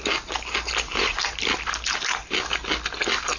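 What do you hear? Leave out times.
Close-miked eating sounds from a sundae-gopchang hot pot meal: continuous chewing and crunching with irregular wet smacks, over a steady low hum.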